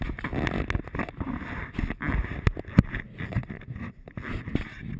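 Handling noise from a carried handheld camera: rubbing and rustling on the microphone with many irregular knocks and clicks.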